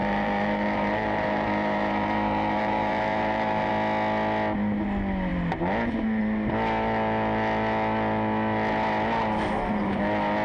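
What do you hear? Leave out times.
Spec Miata four-cylinder racing engine running hard at steady high revs.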